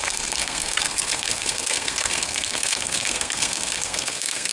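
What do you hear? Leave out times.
Open wood fire crackling, with frequent irregular sharp pops and snaps over a soft hiss.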